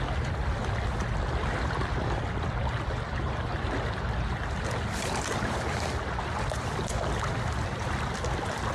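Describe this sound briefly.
Steady rush of a shallow, riffled stream flowing over stones.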